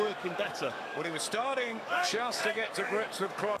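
A man's voice commentating on the boxing, quieter than the narration, with a few short sharp knocks mixed in.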